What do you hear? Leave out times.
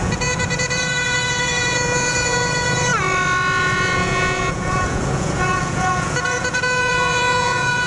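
Horns blown in long held blasts over the low rumble of motorbike traffic.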